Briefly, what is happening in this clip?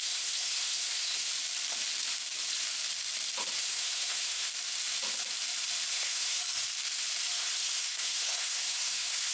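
Meat, sliced onion and kakinoki mushrooms sizzling steadily in a frying pan while a wooden spatula stirs and tosses them, with a few short scrapes and knocks against the pan.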